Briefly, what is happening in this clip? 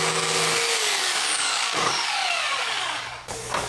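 Corded jigsaw cutting a sheet of eighth-inch textured plastic, in two runs.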